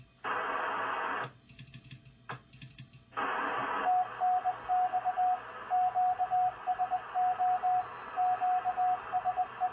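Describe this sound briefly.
Amateur radio transceiver sounding Morse code (CW).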